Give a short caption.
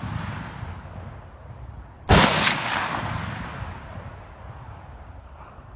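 Five single rifle shots from a CMMG Mutant MK47 semi-automatic rifle in 7.62×39, fired one at a time, each report echoing away.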